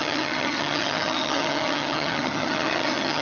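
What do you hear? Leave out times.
Intermodal freight cars loaded with double-stacked containers rolling past close by. A loud, steady rumble of steel wheels on rail with a constant low hum, and faint high whines that slide slowly in pitch.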